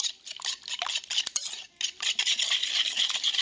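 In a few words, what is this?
whisk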